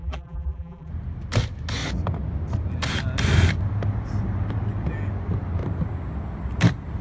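Cordless Porter-Cable drill/driver running in short bursts as it backs screws out of a plastic car door trim panel, with clicks against the panel. The longest burst comes about three seconds in. A steady low hum lies beneath.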